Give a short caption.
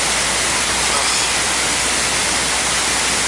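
Steady, even hiss of room tone and recording noise, with no distinct event.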